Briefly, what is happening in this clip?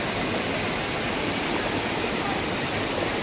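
Waterfall pouring over rocks into a pool: a steady, unbroken rush of water.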